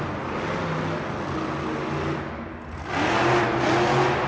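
Monster truck's supercharged V8 running hard, then revving up louder with a rise in pitch about three seconds in as the truck climbs and launches over a pile of crushed cars.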